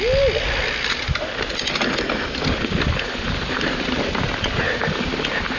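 Mountain bike riding over a dirt and loose-gravel trail: tyres crunching and the bike rattling, with scattered clicks. Near the start, one short rising-then-falling bird call.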